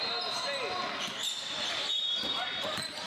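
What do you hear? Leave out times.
Indoor basketball game: a basketball dribbling and bouncing on a hardwood gym floor over a steady hubbub of many voices from players and spectators, echoing in a large hall. Brief high squeaks, typical of sneakers on the court, come several times.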